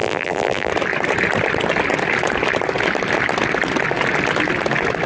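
Crowd applauding, many people clapping at once in a steady, dense patter.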